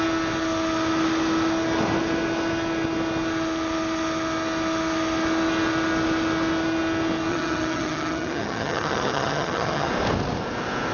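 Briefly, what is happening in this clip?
RC model airplane's motor and propeller running in flight, heard from a camera on board, with wind rushing past. The pitch holds steady.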